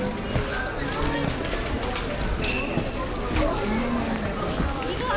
nikkō, tōshō-gu shrine, plateau
inside the shrine area on the first plateau - school classes taking group photographs - visitors talking and taking photographs of the location
international city scapes and topographic field recordings
20 August 2010